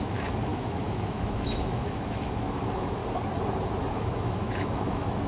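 Insects trilling steadily in one high, even tone, with a few short, sharp high chirps over it and a low rumble beneath.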